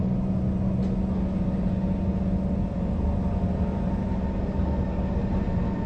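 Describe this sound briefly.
Singapore MRT train heard from inside the carriage, running and slowing to a stop at a station.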